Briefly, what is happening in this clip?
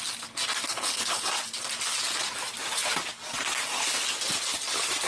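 Packaging crinkling and crackling in irregular bursts as it is handled and cut open by hand.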